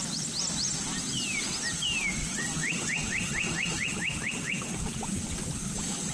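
Wild songbirds singing: a quick run of high rising chirps, then two falling slurred whistles and a series of about nine rising whistled notes, about four or five a second, over a steady high hiss.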